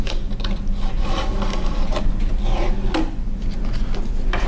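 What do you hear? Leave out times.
Protective tape being peeled off the plastic body of a new sewing machine and packing pieces being handled: rubbing and rustling with many separate sharp clicks and crackles.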